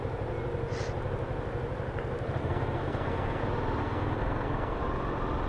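Motorcycle engine running under way with road and wind noise, its note climbing slowly in the second half as the bike gathers speed.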